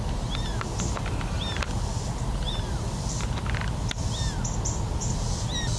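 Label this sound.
duck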